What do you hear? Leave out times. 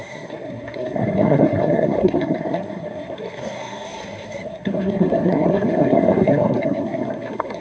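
Scuba diver breathing through a regulator underwater.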